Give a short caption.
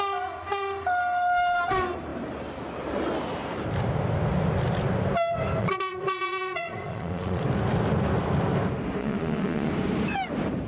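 An SNCF electric locomotive hauling a passenger train sounds its horn as it approaches.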